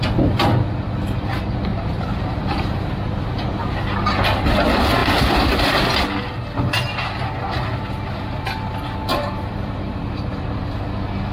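Scrap handler's grapple unloading scrap steel from a trailer, over the steady hum of the machine's engine. Scattered sharp metal clanks, and a louder stretch of clattering, scraping metal about halfway through as the grapple closes on the load and pulls it out.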